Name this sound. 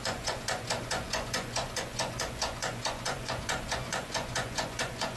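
oven timer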